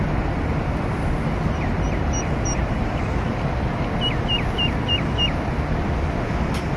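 A small bird calling in short, falling chirps: a few faint ones about one and a half seconds in, then five in quick, even succession around the middle. Under it runs a steady low outdoor rumble of city air and wind, with a single click near the end.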